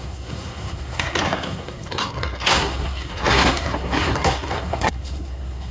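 A plastic bag of ice-melt salt crinkling and tearing as it is ripped open by hand: a series of short rustles and rips, the loudest near the middle.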